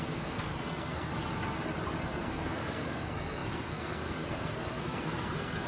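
ZXJ-919-A fiber stuffing machine running: a steady, even blower and motor noise, heaviest in the low range, as fiber is blown through its spiral hoses.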